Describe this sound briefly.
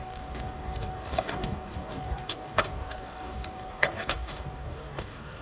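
Scattered metallic clicks and clinks of a wrench working on the alternator's 14 mm mounting bolts.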